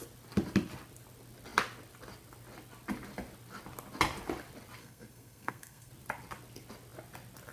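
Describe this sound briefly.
Chewing and mouth smacks from eating a mushy mix of cereal, crackers, banana and ice cream.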